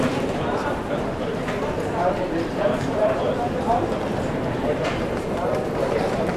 Frankfurt (Main) Flughafen Regionalbahnhof, Hugo-Eckener-Ring, Frankfurt am Main, Deutschland - Corona Test STation
A new moment at the airport in September 2020 was the Corona Test Station, where travellers could make a test after coming from anohter area. It is heard how people are explaining how the procedure is functioning, where they get the result of the test, other travellers are discussing in chinese and other languages.